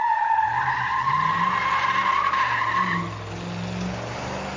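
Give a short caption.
Muscle car engine running under throttle while its tyres squeal through a series of skids.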